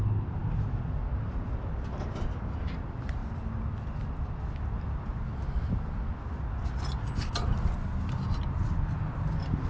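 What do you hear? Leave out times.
Steady low rumble of an idling semi-truck diesel engine.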